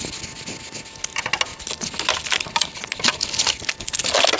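Footsteps crunching on gravel, irregular, with a louder cluster of scuffs near the end.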